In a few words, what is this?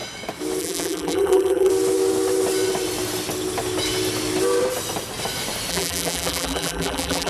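train whistle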